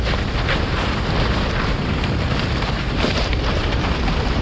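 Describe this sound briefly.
German Luge 115 toboggan sliding down a snow run: a steady hiss and scrape of the runners on the snow.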